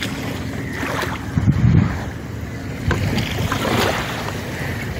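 Wind buffeting the microphone over water around a fishing kayak at sea, with a few dull knocks about two seconds in.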